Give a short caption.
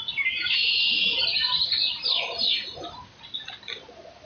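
Wild songbirds chirping and singing, a busy mix of short whistles, chirps and trills.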